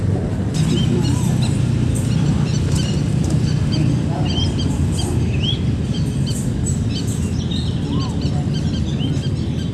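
Small birds chirping: many short, high calls scattered throughout, with a few lower calls, over a steady low background noise.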